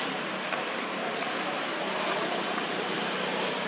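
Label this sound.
ambient noise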